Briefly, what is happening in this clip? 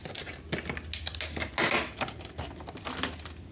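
Crinkling and clicking of the plastic packaging holding a new Crucial DDR4 SODIMM memory module as it is handled.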